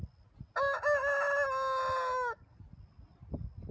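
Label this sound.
rooster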